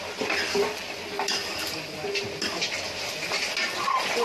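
Aluminium cooking pots clanking as they are handled, with about four sharp metal knocks and some short ringing.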